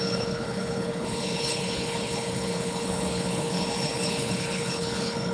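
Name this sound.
table saw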